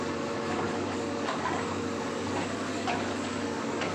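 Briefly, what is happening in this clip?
JCB backhoe loader's diesel engine running steadily under load while the backhoe digs, with scattered knocks and scrapes of the bucket working soil and rubble.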